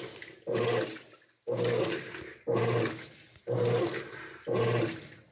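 GE belt-drive top-load washing machine agitating a load of clothes in water. The water and clothes churn in a regular surge about once a second as the agitator strokes back and forth, each surge carrying a low hum from the drive. The machine is agitating normally, doing a pretty good job.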